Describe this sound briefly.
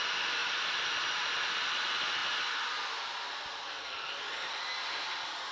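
Corded electric drill fitted with a carving bit, running steadily as it grinds wood out of a bonsai trunk.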